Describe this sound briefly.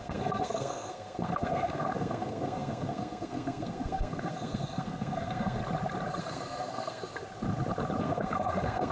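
Scuba breathing heard underwater.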